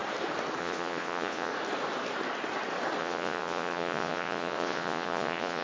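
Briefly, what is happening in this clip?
Audience applauding steadily: many hands clapping at once, a dense, even patter.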